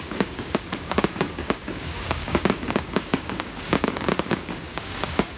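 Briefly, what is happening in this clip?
Fireworks display.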